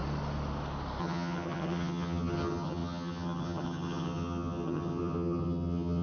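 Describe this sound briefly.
Cars pulling out of a junction and accelerating away, their engine notes rising in pitch as they pull through the gears.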